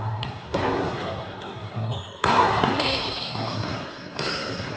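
Badminton rackets hitting the shuttlecock in a doubles rally: three sharp smacks about one and a half to two seconds apart, each echoing in the hall.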